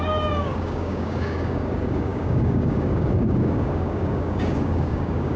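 Concrete and debris crumbling and falling from a demolished building wall, a loud rumble of rubble coming down about two and a half seconds in, over the steady drone of the demolition crane's engine. Near the start a brief high squeal rises and falls in pitch.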